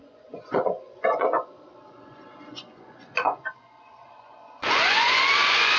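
A few knocks and clicks from hands handling the wooden stock. About four seconds in, an electric drill starts, its whine rising in pitch as the motor comes up to speed, then runs steadily as it bores a hole about an inch deep into the wood.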